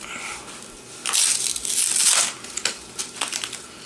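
Stiff plastic blister packaging being handled and pulled open by hand, with two louder bursts of rustling about a second and a half and two seconds in, then a few small clicks.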